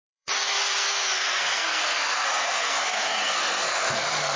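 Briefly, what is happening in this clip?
Electric router with a dovetail bit hogging out wood from the neck mortise of an upright bass. It runs loud and steady while its whine slowly sinks in pitch.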